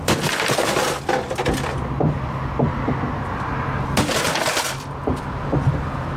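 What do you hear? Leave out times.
A 6-pound sledgehammer striking the sheet-metal chassis of an old DVD/VCR combo player.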